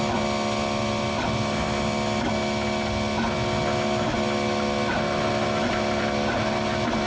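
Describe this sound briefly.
Monoprice Maker Select Plus 3D printer running a print job: its motors hum steadily as the print head moves along its path.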